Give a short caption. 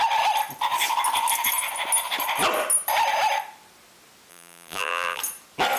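Barking dog toy giving out recorded dog barks through its small built-in speaker.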